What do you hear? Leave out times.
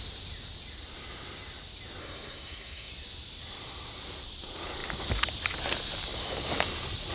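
Footsteps and rustling of leaves and brush as a person pushes on foot through thick woodland undergrowth, over a steady high hiss.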